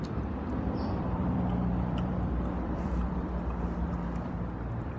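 Steady low hum of a running motor vehicle engine, its pitch shifting slightly about a second in, with a few faint clicks.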